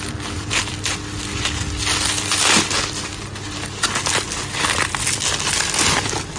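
Plastic bubble wrap crinkling and crackling irregularly as it is pulled open and unwrapped by hand, with a louder crackle about two and a half seconds in.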